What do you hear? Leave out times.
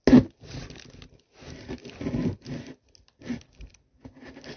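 Cardboard shipping box being handled and torn at.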